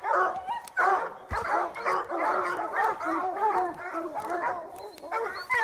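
Hunting hounds barking and yipping steadily, many short high-pitched calls overlapping without a break.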